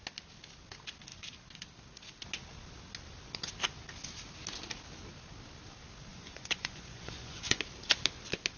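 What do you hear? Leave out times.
Nitrile-gloved hands handling knife handle scales and a wooden stick while spreading epoxy: irregular small clicks, taps and rustles.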